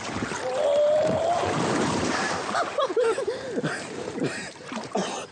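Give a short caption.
A man and a coracle tipping into a mill pond.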